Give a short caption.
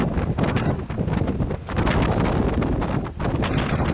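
Wind buffeting the microphone of a camera riding in an open-sided truck, gusting hard and unevenly.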